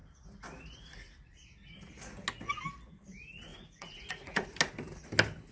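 Canaries calling: a few short rising chirps, plus several sharp clicks and knocks in the second half, the loudest near the end.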